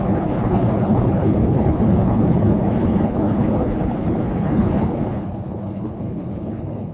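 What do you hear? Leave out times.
Steady road and engine noise inside the cabin of a VW California camper van driving at speed.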